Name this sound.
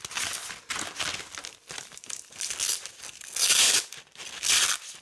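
Velcro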